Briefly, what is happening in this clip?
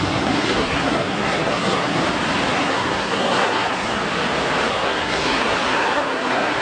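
Airbus A380 jet engines making a loud, steady rushing roar as the airliner rolls out on the runway after touchdown.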